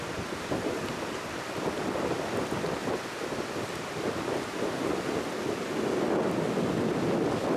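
Hurricane-force wind and heavy rain over storm-surge floodwater rushing past, the wind buffeting the microphone in gusts that swell and ease in an unbroken rush of noise.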